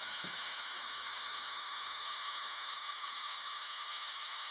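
Compressed air hissing steadily through the compressor hose into the pressure chamber of a homemade 3-inch PVC pneumatic cannon, filling it to 90 psi.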